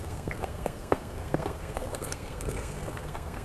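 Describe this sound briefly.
A person chewing and biting mouthfuls of spicy instant noodles and fried chicken, close to a clip-on microphone.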